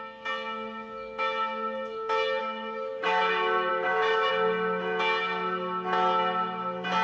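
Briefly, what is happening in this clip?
Church bells ringing.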